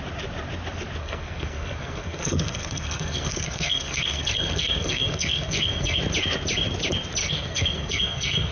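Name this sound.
guinea pig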